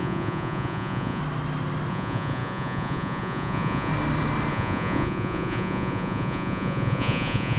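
Circular sawmill running: a steady machinery hum with the big head-saw blade spinning and a high thin whine. A louder hiss sets in about three-quarters of the way through as the blade cuts through a log.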